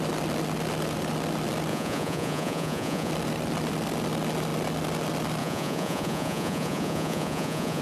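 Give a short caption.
Cessna 152's four-cylinder Lycoming engine and propeller droning steadily in flight, heard from inside the cabin together with the rush of air.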